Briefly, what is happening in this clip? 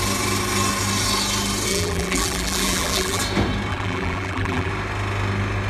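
Eight-blade ice-block cutting saw with a 1.5 hp electric motor running with a steady hum.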